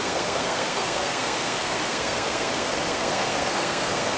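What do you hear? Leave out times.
Steady, even hiss of after-rain city ambience.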